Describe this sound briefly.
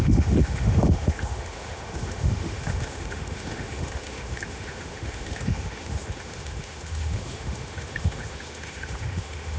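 Pond water trickling steadily.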